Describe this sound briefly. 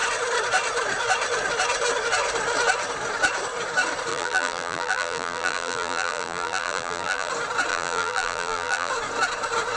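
Home-built diamond-tipped glass-cutting machine running steadily, its electric motor and belt-driven pulleys turning the cutter around a glass telescope mirror blank. It makes a continuous dense rattling, grinding noise.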